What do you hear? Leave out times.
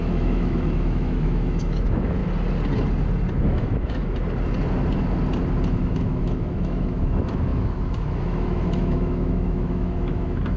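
Flatbed tow truck's engine running steadily at idle.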